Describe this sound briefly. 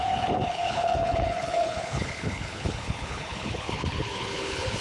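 Melbourne X'Trapolis 100 electric suburban train passing close alongside the platform. Its traction motor whine slowly falls in pitch, with scattered clicks from the wheels on the track.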